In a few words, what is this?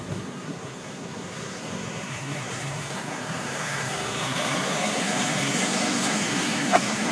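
car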